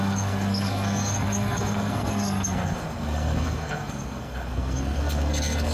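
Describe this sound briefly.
Diesel engine of a Caterpillar D6R XL bulldozer running steadily at work.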